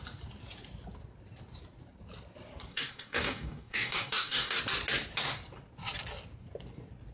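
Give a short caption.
Rustling handling noise.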